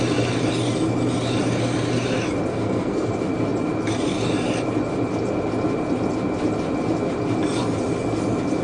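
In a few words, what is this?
grinding wheel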